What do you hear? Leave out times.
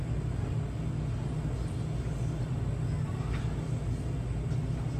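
Steady low rumble of a shop's background noise.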